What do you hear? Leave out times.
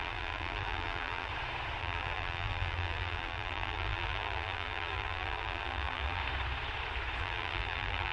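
EH101 Merlin helicopter hovering close to the ground and setting down: a steady, rapid low beat from the main rotor with the rush of rotor wash and a thin high whine from its three turboshaft engines.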